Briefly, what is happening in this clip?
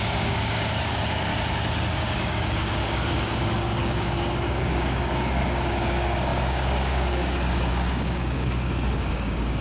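A line of tow trucks, flatbeds and wreckers, driving past one after another, their engines running with a steady low hum.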